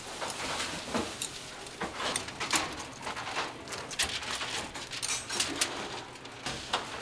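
Irregular knocks and clatter of things being handled, over a steady low hum.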